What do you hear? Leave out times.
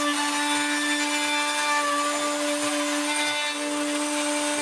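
CNC router spindle whining steadily as its bit mills concentric grooves into an end grain wooden cutting board, with a hiss from the cut.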